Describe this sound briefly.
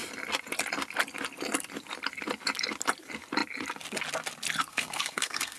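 Close-miked eating sounds: chewing and slurping fried noodles, a dense run of wet, clicky mouth sounds, with a few louder bursts.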